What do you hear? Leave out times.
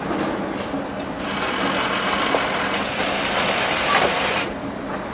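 A departing passenger train's coaches rolling away over the rails, their wheels running on the track.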